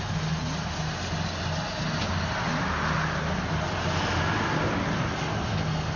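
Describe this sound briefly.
Road and traffic noise heard from a moving vehicle driving alongside a long flatbed trailer truck.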